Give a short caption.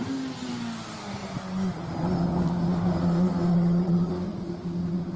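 Racing car engine on a hillclimb run. Its note falls and holds steady.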